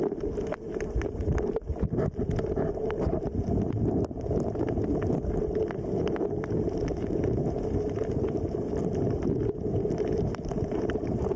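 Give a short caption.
Steady low rumble and gurgling water noise recorded underwater.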